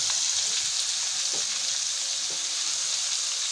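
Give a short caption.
Flour-dusted eel pieces frying in hot oil in a wok.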